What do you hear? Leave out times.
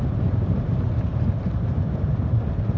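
Stone crusher running under load: a steady low machine drone with a dense crackle and rattle of rock being broken.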